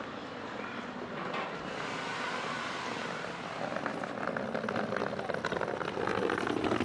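A motor vehicle driving past, growing louder about halfway through and fading near the end.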